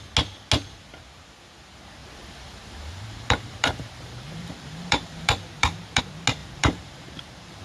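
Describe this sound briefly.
Hammer striking a chisel cutting into a wooden board.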